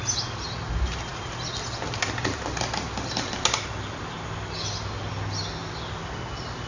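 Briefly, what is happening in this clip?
American robin pecking and fluttering against a car windshield at its own reflection: irregular sharp taps on the glass. Birds chirp throughout.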